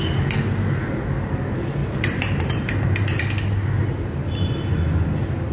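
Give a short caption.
A metal knife clinking and tapping against ceramic dishes: a bowl and a ramekin.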